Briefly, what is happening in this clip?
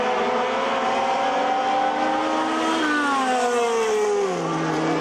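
Several midget race cars running together on a dirt oval, their engines revving up and down so that many pitches overlap, repeatedly rising and falling.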